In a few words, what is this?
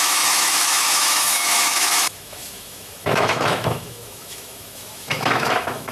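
power tool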